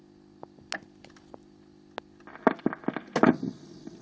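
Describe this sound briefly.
Dansette record player humming steadily.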